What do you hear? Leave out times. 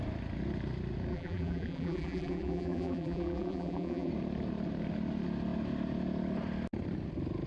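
Dirt bike engine running under way, its pitch rising and falling as the rider works the throttle on a bumpy trail.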